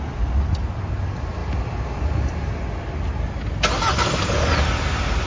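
A sharp click just at the start, then the 2022 Hyundai Santa Cruz's 2.5-litre turbocharged engine is started about three and a half seconds in: the starter turns it over, it catches, with a brief falling whine, and it runs on at idle.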